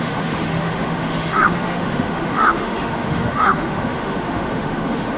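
A crow cawing three times, about a second apart, over a low steady hum that stops about one and a half seconds in.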